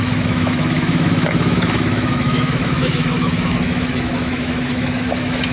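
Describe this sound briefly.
Suzuki M15 four-cylinder engine idling steadily, heard from the open engine bay.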